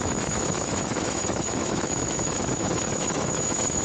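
Steady rushing noise with a thin, constant high whine over it.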